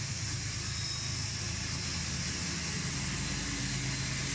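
Diesel-electric freight locomotives passing close by in the middle of a moving train, their engines giving a loud, steady low drone over a constant hiss of wheels on rail.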